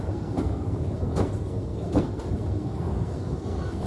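Vintage Metropolitan Electric Tramways tramcar 331 running along, heard from inside the saloon: a steady low rumble from the running gear with irregular clicks and knocks of the wheels on the track.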